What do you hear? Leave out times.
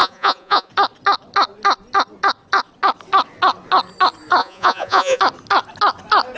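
Hearty male laughter in one long unbroken fit.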